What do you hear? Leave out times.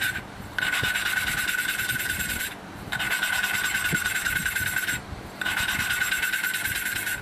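Valve being hand-lapped into its seat on a small air-cooled engine's cylinder head.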